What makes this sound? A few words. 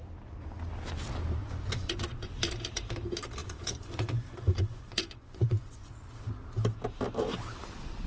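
impact driver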